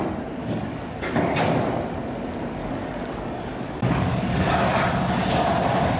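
Mine train roller coaster rolling along its steel track. From about four seconds in it comes louder as the train approaches the station, a steady rumble and hum with rhythmic clacks roughly twice a second.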